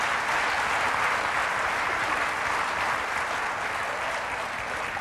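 Audience applauding: a dense, steady wash of clapping that slowly begins to fade near the end.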